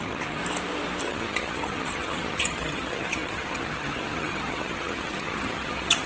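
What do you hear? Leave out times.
Chewing on fried beef meatballs, with scattered sharp clicks of a metal knife and fork against the plate, over a steady low hum.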